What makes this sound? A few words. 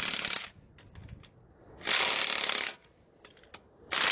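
impact wrench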